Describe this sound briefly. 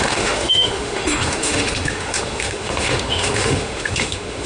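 Metal spoon stirring chicken and potato curry in a pot, with scattered knocks and clinks of the spoon against the pot.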